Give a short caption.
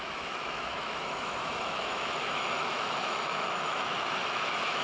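Jet airliner's engines at takeoff power during the take-off roll.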